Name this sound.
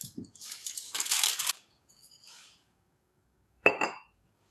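aluminium foil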